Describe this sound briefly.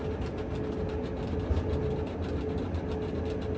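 Pilatus Railway's electric cogwheel railcar running on the steep Locher rack track, heard from inside the car: a steady rumble with a constant whine, and a few short knocks.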